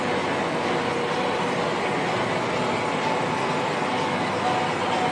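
Massey Ferguson 7626 tractor's diesel engine running steadily, heard from inside the cab, with a faint steady whine over the engine noise.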